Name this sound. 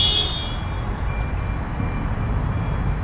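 metal clink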